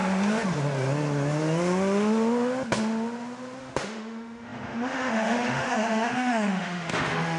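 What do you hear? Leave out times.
S2000 rally cars, naturally aspirated two-litre four-cylinder engines, driven flat out: the engine note climbs through the revs again and again and drops back at each gear change or lift-off, with a few sharp cracks. Several cars go by in turn.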